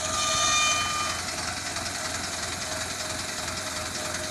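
A mobile crane's engine runs steadily while it holds a suspended bundle of ductile iron pipes. A steady high whine sits over it, loud for about the first second and then fainter.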